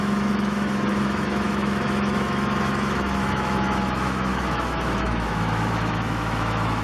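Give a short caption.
Old 1981 tractor's engine running steadily.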